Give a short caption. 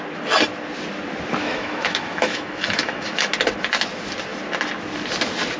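Parts of a small wind generator being unpacked by hand from a hard carry case: plastic wrapping rustling and metal and plastic parts clicking and knocking at irregular moments.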